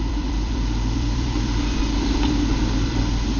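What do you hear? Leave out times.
A steady low hum and hiss.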